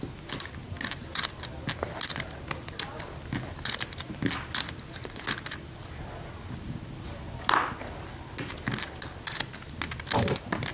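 Clay poker chips clicking together in a player's hand at the table: a run of short, sharp clacks at an uneven pace, with a pause and then one louder click about seven and a half seconds in.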